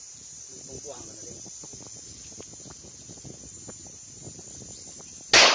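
A single handgun shot about five seconds in, the last round of her string: one sharp, loud report with a brief echo after it.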